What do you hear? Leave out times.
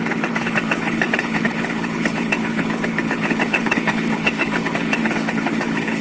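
Snowmobile engine idling steadily while the sled sits stuck nose-down in deep snow.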